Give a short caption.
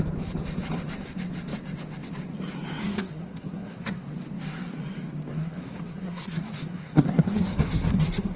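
Cloth rag rubbing and wiping across a wooden post in irregular strokes, taking off the excess wood stain.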